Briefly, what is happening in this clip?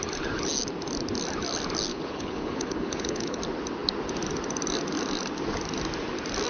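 Spinning reel being cranked steadily to reel in a hooked fish: the reel's gears whir with a fine, rapid ticking.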